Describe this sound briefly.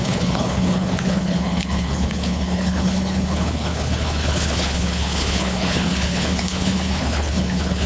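A motor vehicle's engine running steadily, a continuous low hum.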